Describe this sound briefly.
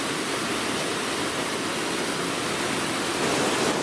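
Mountain stream rushing down a cascade of small waterfalls over rock slabs, a steady, loud rush of water.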